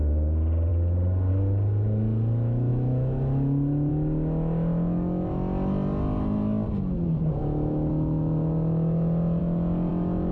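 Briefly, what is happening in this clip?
Peugeot 106 Quicksilver's four-cylinder engine heard from inside the cabin under hard acceleration.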